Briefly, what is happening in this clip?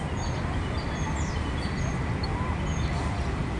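Small birds chirping.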